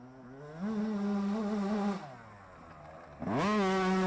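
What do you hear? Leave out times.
Yamaha YZ125 two-stroke motocross bike engine being revved hard on a dirt track.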